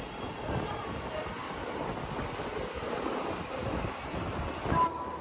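Train doors and platform screen doors sliding shut at a subway platform over steady station noise, with a few thuds as they close and a louder thud about four and a half seconds in.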